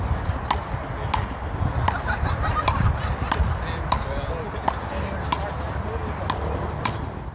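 Frescobol paddles hitting a ball back and forth in a steady rally: about eleven sharp knocks, one every half-second to second, over a steady low rumble.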